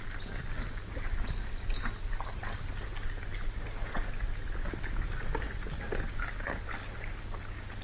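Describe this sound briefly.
Red deer feeding at a pile of feed on the ground, with an irregular run of crunches and clicks as they bite and chew, over a steady low hum.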